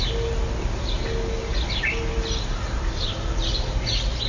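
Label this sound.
bird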